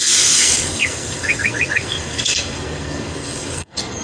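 A brief hiss as milk is poured into a hot miniature clay pot of ghee-roasted bread, lasting under a second. Birds chirp in the background afterwards, including a run of four quick chirps.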